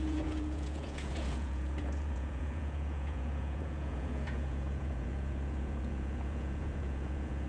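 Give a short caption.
Excavator's diesel engine running steadily under load, heard close from the cab.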